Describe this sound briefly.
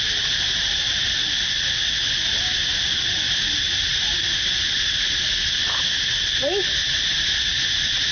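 Steady high-pitched drone of insects, even throughout.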